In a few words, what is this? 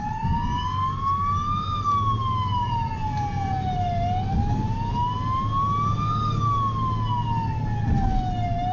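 siren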